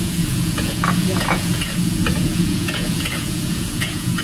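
Beef and bell peppers sizzling in a wok while a metal spatula stir-fries them, its blade scraping and clacking against the wok a dozen or so times from about half a second in.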